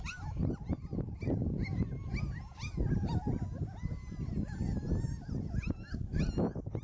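Young Brittany puppies whimpering and yipping in many short, high squeals, over a low rumbling noise.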